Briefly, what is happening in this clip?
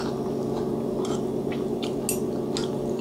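Metal fork and spoon clinking and scraping against a ceramic bowl while stirring and twirling instant noodles, with soft chewing. It comes as a dozen or so short, irregular clicks over a steady low hum.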